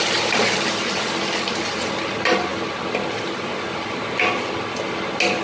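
Tomato paste frying in hot oil with onion masala in a stainless steel kadai, with a steady sizzle as a wooden spatula stirs it. A handful of sharp knocks of the spatula against the pan stand out, about five over the stretch.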